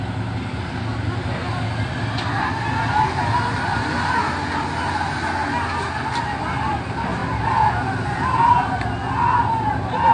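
A steady low engine drone, with distant voices calling out over it.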